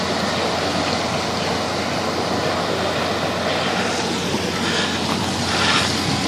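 Steady rushing noise of wind and sea water.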